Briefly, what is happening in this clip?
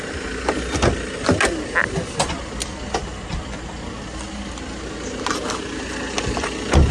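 Driver's door of a parked Audi A4 estate being unlatched and swung open: a short rattle and sharp knocks, with scattered handling clicks over a steady low hum.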